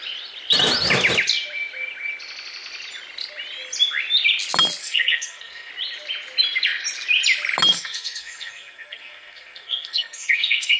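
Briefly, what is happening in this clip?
Birds chirping.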